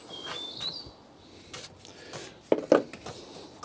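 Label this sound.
bird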